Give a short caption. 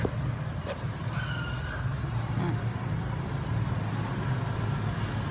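Kitten purring steadily while being stroked, a low rapid rumble that grows louder as the kitten comes close to the microphone.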